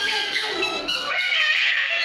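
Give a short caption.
Toddlers babbling and squealing in high-pitched voices, not forming words.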